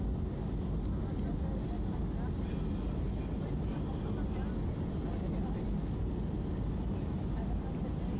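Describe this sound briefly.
Steady low roar of a Boeing 757-200's engines and rushing air, heard from inside the passenger cabin during the descent to land.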